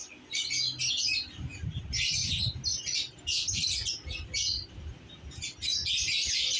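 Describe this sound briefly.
Caged lovebirds chirping and squawking, shrill high calls coming in quick, overlapping bursts.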